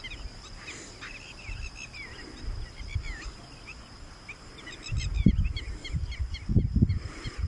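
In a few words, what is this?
wind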